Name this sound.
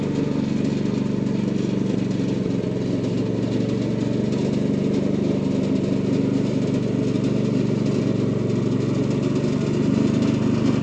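tiller engine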